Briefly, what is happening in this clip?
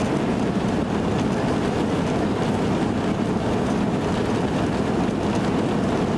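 Cabin noise of an Airbus A330-300 accelerating on its takeoff roll: its Rolls-Royce Trent 700 engines at takeoff thrust and the rolling of the airframe make a loud, steady rumble.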